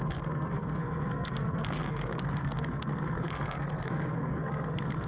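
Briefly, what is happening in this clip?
Steady wind rush and road noise on a bicycle-mounted camera's microphone while riding at about 17 mph, with scattered light ticks.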